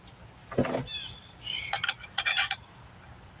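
Wild birds calling faintly: a few quick chirps, a short whistled note and a brief rattling chatter, with a soft knock about half a second in.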